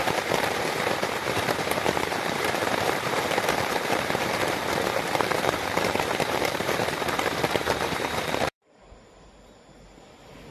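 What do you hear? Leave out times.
Heavy rain falling steadily on a tarp fly sheet overhead.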